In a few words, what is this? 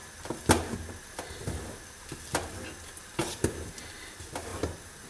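spoon stirring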